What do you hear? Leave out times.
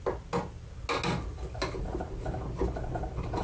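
Hand screwdriver tightening the lamp screws in a DLP projector's plastic lamp bay.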